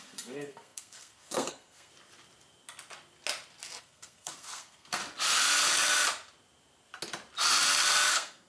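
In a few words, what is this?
cordless drill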